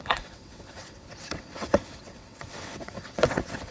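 Silicone pop-it fidget toy bubbles pressed by fingers, giving a handful of scattered sharp pops; the loudest comes a fraction of a second in and a quick cluster follows near the end.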